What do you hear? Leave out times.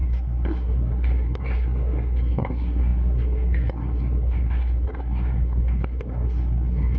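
Tennis ball struck back and forth in a clay-court rally.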